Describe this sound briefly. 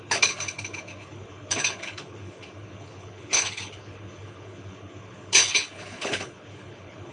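Dishes, bowls and cutlery clinking and clattering against each other in a kitchen sink as they are washed by hand.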